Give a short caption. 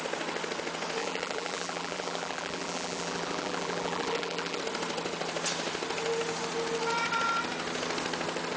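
Police helicopter sitting on the ground with its engine running and main rotor turning: a loud, steady drone made of several held tones over rushing rotor noise.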